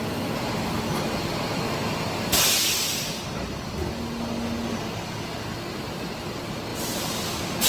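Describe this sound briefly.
PET preform injection moulding machine with take-out robot running through its cycle.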